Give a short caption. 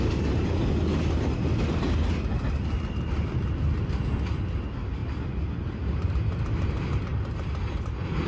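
New York City subway train pulling out: its traction motors whine upward in pitch and settle into a steady tone.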